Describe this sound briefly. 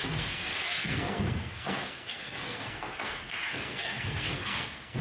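Bodies and knees thudding onto foam puzzle mats and bare feet stepping, with the rustle of cotton gi, as an aikido partner is taken down and pinned in ikkyo. Several separate thuds.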